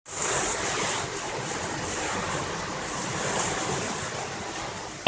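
Heavy rain in gusting wind: a steady hiss that swells and eases. It begins a moment in and cuts off suddenly near the end.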